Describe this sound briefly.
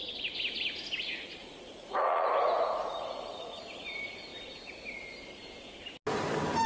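Deer calling.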